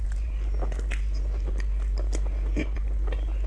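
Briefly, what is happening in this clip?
Close-miked mouth sounds of a person biting into and chewing a soft, powdered mochi dessert: irregular wet clicks and smacks, over a steady low hum.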